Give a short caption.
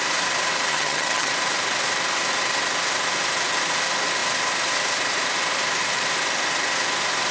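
Steady hiss with a constant high-pitched hum, unchanging throughout.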